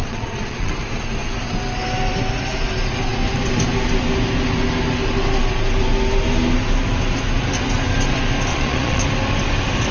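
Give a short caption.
John Deere 7530's six-cylinder diesel running steadily as heard inside the cab, with faint rising whines as the AutoPowr transmission picks up road speed.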